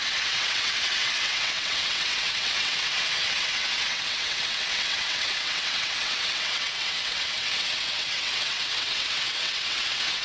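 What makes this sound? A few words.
steam locomotive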